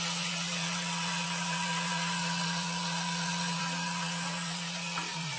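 Table saw motor running with no load, a steady hum with a high whine. About four and a half seconds in, the push-button switch clicks off and the motor starts to wind down, its pitch falling.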